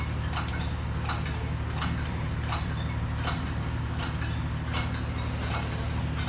Recorded on Falmouth University Field Trip with students from Stage 2 'Phonographies' module:
Soundfield SPS200 recorded to Tascam DR-680, stereo decode